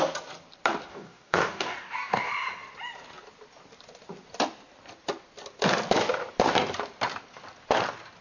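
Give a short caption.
Many sharp wooden knocks and chops as bamboo is struck with a wooden piece and cut with a machete. A rooster crows a few times among them.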